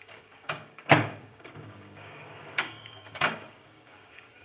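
Dial-timer microwave oven being worked by hand: its door clunks several times, loudest about a second in, while the oven hums low for a couple of seconds, with a brief ringing ding partway through.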